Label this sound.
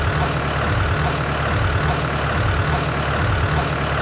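machine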